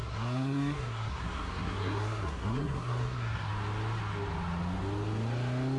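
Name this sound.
car engine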